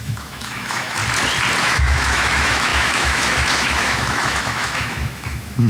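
Audience applauding in a large hall, building up about half a second in and dying away near the end.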